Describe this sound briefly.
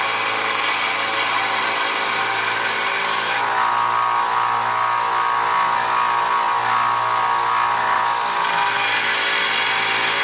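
Electric belt grinders grinding the bevels of a Damascus steel blade: a steady hiss of steel on the abrasive belt over the motor's hum.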